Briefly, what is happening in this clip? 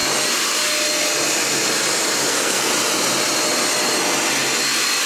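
Housmile handheld UV-C vacuum cleaner switched on.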